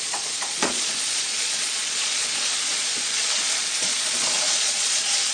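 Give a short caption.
Chicken pieces sizzling steadily as they fry in a nonstick frying pan over a gas burner, with a few sharp knocks of chopsticks against the pan.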